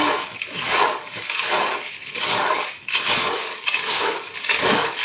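Dry sunflower seeds and grain being poured and shaken from a bag into a bowl, a run of uneven rustling swells.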